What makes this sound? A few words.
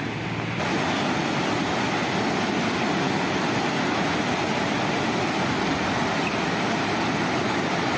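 river rapids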